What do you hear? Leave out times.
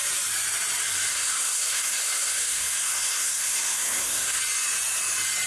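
Electric drill with a wire brush spinning up and scouring bare and rusty metal: a steady, loud scraping hiss over the drill motor's whine.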